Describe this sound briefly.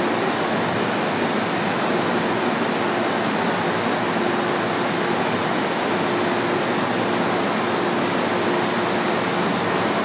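Steady whirring hum of an MTR M-Train standing at an underground platform, its air-conditioning and auxiliary equipment running, with a faint low tone that comes and goes.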